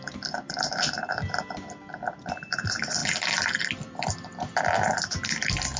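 Hot water poured in a thin stream from a gooseneck kettle into a glass cup over a tea bag, splashing and trickling, loudest a little past the middle.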